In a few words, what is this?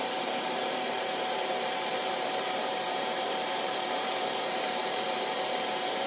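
lathe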